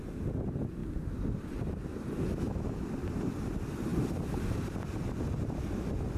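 Ocean surf rumbling as heavy shorebreak waves break, with wind buffeting the microphone.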